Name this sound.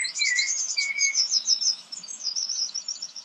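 bird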